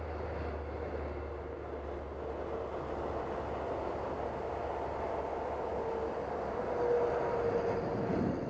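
Electric RC model of a T-28 Trojan warbird in flight, its motor and propeller giving a steady droning whine that wavers slightly in pitch. It grows loudest and dips in pitch as it passes about three-quarters of the way through.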